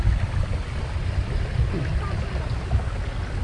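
Water rushing and splashing along the side of a small boat's hull as it moves, over a steady low rumble.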